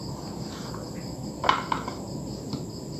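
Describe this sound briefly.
Plastic lid of a food chopper handled and set onto its stainless-steel bowl.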